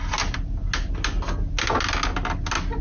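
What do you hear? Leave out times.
Irregular light clicks and taps of a metal billet grill shell being handled and shifted into place against a truck's grille.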